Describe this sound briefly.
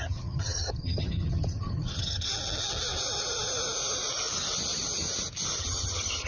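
Greater coucal nestlings begging with a loud, continuous hissing squeal, broken only by a few brief pauses.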